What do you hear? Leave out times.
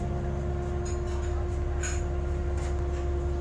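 A shrimp trawler's diesel engine running steadily while trawling: a constant low drone with a fixed hum, with a few faint clicks or rattles on top.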